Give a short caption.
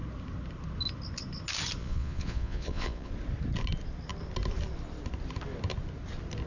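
Fujifilm X100V compact camera being handled and fired.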